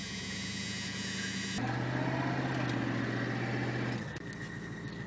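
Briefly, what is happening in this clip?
Car engine running, heard from inside the cabin, its pitch rising and falling a couple of times as it is revved, with a few clicks early on.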